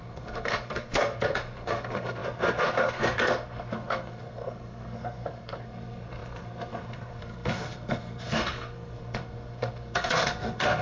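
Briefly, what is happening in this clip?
Hard plastic blister packaging being worked open: irregular crackling, snapping and clicking of stiff plastic, over a steady low hum.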